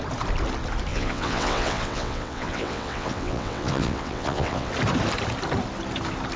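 Mixed seaside ambience: waves washing and wind blowing steadily, with water lapping around a boat moored at a dock. Several louder washes come between about one and a half and five and a half seconds in, and a faint ukulele tune plays in the background.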